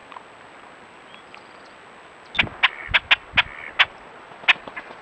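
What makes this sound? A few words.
grackle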